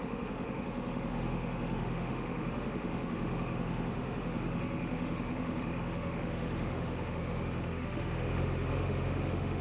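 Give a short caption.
Diesel engine of a JCB 3DX backhoe loader running under hydraulic load while loading soil, with a tractor's diesel engine running alongside.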